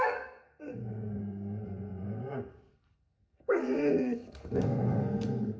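Irish Setter vocalizing: a sharp bark, then a low, drawn-out growl lasting about two seconds. About three and a half seconds in comes a second bark that runs into a rougher growl.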